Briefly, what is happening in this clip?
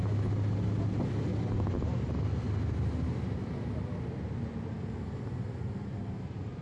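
Caterpillar C13 ACERT diesel engine of a NABI 40-foot transit bus, heard from the rear seat above the engine bay.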